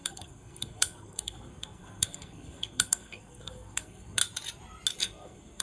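A steel spoon clinks and scrapes against a small container and a mixing bowl while sour yogurt is scooped out, giving a string of irregular sharp taps.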